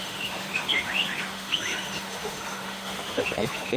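Birds chirping in the background over a steady low hum, with a few sharp knocks near the end as the pipe is handled.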